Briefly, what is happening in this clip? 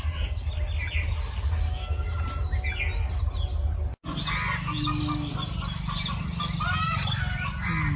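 Chickens clucking and a rooster crowing, with other birds calling, over a steady low rumble.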